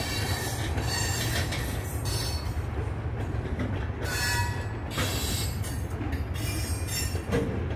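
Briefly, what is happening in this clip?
Freight cars of a Norfolk Southern mixed manifest freight train rolling past: a steady low rumble of wheels on rail.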